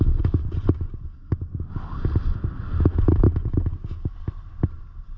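Skis running over firm, tracked snow: edges scraping, with many irregular knocks and a steady low rumble.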